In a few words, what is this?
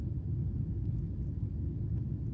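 airliner takeoff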